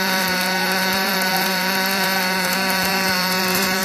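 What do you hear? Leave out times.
Automatic piston-rod welding machine at work: a steady electrical buzz with a hum and several pitched overtones that waver slightly and regularly.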